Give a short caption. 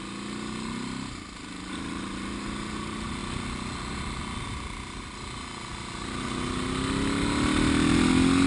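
Suzuki DR650 single-cylinder four-stroke, bored out with a 790 kit and hotter cam, riding in a high gear. The engine's note rises and swells through several throttle roll-ons, easing off between them, as the rider works the throttle to feel it pull and seat the new rings.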